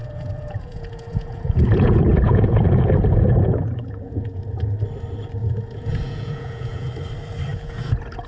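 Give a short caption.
Underwater ambience with the steady drone of a boat motor carried through the water, its pitch stepping lower a few times.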